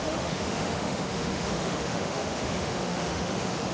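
Waterfall rushing: a loud, steady roar of falling water that holds even throughout.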